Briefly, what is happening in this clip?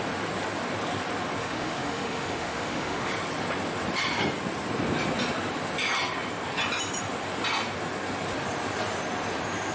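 Steady rushing noise of a busy restaurant kitchen.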